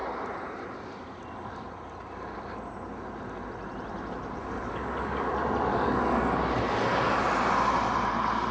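Car driving: a steady rush of road and engine noise that swells about five and a half seconds in and eases again near the end.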